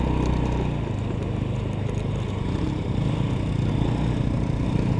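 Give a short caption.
Honda scooter's engine running as it is ridden over a rough dirt track, a steady drone.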